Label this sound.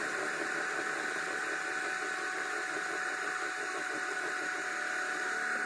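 hand mixer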